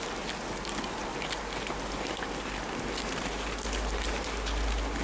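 Alpacas browsing on a Scots pine branch: irregular crisp crunches and crackles, several a second, as they bite and chew the needles and snap small twigs.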